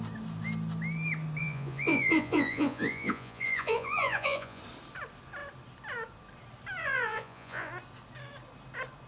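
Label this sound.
puppy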